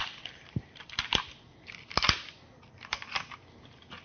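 Peak Design Travel Tripod's carbon fibre legs being pulled out and spread: a string of about eight sharp, irregular clicks and snaps from the leg sections and locks, the loudest about a second and two seconds in.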